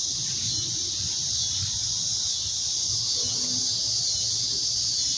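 Steady high-pitched chorus of crickets, an unbroken trill, with a faint, brief murmur of a voice a little past halfway.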